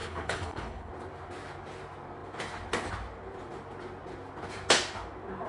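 Sharp slaps and smacks of hands and forearms striking and blocking in close-range Wing Chun sparring, about five separate impacts with the loudest about four and a half seconds in.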